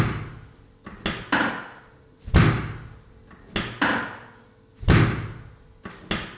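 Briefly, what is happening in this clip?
The cocked pelvic drop section of a chiropractic drop table giving way under a hand thrust on the sacroiliac joint.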